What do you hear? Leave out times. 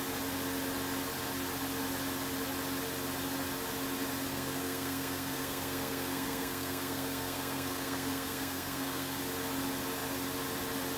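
Low, steady electrical hum with a faint hiss, unchanging throughout: background noise of the recording setup.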